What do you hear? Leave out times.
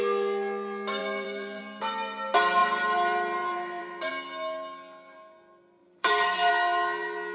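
A peal of five bronze church bells hung on wheels, cast in 1957 by Angelo Ottolina of Bergamo and tuned to F3 slightly sharp, rung in a tune. About nine single strokes of differing pitch come at uneven spacing, each ringing on and dying away.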